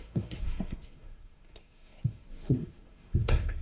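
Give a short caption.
British Shorthair cats play-fighting.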